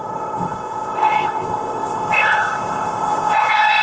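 Three short, pitched animal calls about a second apart, each rising and falling in pitch, the third longer and held, over faint steady outdoor noise.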